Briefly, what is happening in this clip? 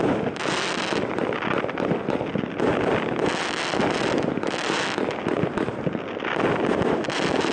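Ghettoblaster firework combination box (cake) firing a continuous barrage of shots and crackling star bursts.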